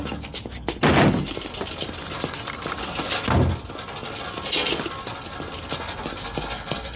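Three short thuds over a quiet background, about one, three and a half and nearly five seconds in; the middle one is the loudest and deepest.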